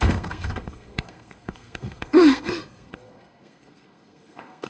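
Light classroom foley: a dull thunk just after the start and a few small knocks and clicks. About two and a half seconds in comes a short sigh-like vocal sound falling in pitch.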